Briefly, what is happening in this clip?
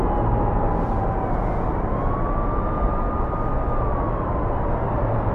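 Distant siren wailing.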